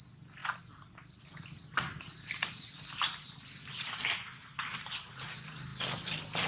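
A steady high-pitched chorus of insects trilling, with short crackles and rustles scattered through it.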